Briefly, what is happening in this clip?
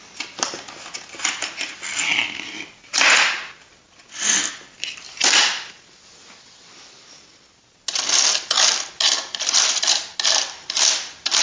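Hands working the moving parts of a homemade busy board: pieces clicking, knocking and rattling in irregular bursts.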